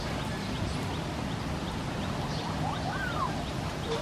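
Outdoor ambience: a steady low rumble, faint short high chirps repeating through it, and one brief rising-then-falling call about three seconds in.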